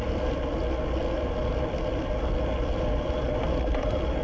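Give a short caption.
Steady wind and road noise from a road bike at race speed, recorded by a Fly6 rear-facing camera-light mounted on the bike, with a few sharp knocks scattered through it.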